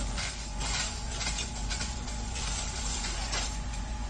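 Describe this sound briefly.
Fire engine running at a building fire.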